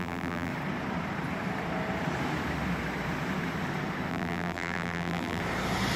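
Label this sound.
forklift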